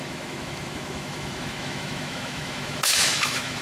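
An iPad in a rugged case hitting asphalt after a drop of about 60 feet: one sharp crack about three seconds in, followed by a few lighter clatters as it bounces.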